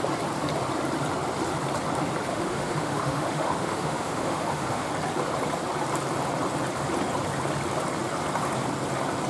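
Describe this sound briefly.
Shallow rocky creek running and trickling over stones, a steady rush of water, with a few light knocks.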